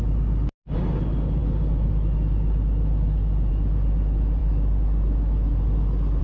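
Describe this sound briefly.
Semi truck's diesel engine and road noise heard from inside the cab while driving, a steady low drone.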